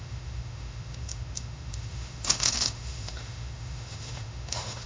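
Cardboard box of a watercolor paint set being handled and opened by hand: a few light clicks, a brief rustle of cardboard about two seconds in, and more rustling near the end, over a faint steady low hum.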